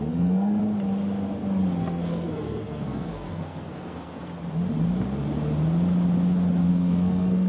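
Off-road 4x4's engine revving: its pitch climbs sharply in the first second and holds, sags around the middle, then climbs again and holds steady.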